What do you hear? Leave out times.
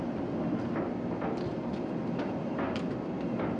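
Heavy wheeled logging machine's diesel engine running steadily as it drives along a woods trail, with irregular sharp clicks and clanks from the machine rattling and brush under the tyres.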